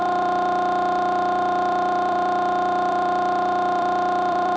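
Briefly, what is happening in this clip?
A single continuous tone, held at one pitch and one loudness throughout, with several overtones above it.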